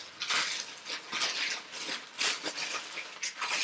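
Thin plastic bag rustling and crinkling as it is handled, in a run of irregular crackles.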